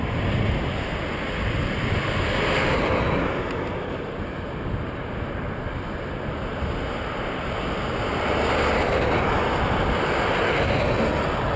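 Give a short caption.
Steady wind rush over the microphone of a bicycle-mounted camera riding along a highway, with several cars overtaking one after another, each a swell of tyre and engine noise that rises and fades away.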